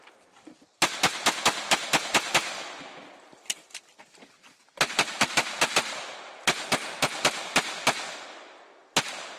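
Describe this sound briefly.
Rapid pistol fire in a practical-shooting stage.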